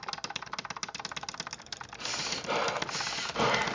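Laptop keyboard keys tapped very rapidly, a fast run of clicks for about two seconds. After that come three louder rushes of noise, each lasting under half a second.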